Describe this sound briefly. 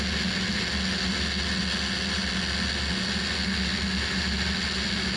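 Vittorazi Moster 185 single-cylinder two-stroke paramotor engine and propeller running at a steady cruise throttle in flight, an even, unbroken drone.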